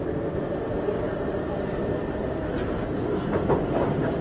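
Singapore MRT train running, heard from inside the passenger carriage: a steady rumble of wheels and running gear, with a few short clatters near the end.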